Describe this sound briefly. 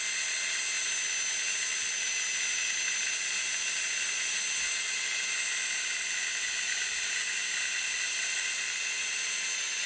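Aoki Seiki high-speed precision drill press with an 80 W stepless-speed motor, running with a whine of several tones.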